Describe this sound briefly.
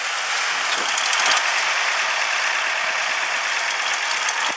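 Diesel farm tractor engine running as a tractor drives up pulling an empty boat trailer.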